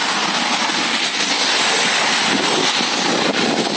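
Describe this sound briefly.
Strong thunderstorm wind gusting through trees, a loud, steady rushing noise.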